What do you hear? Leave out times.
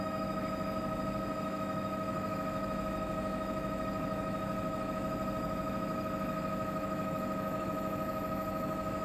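Steady drone of a helicopter's engine and rotors heard from inside the aircraft, with several constant whining tones over a low rumble.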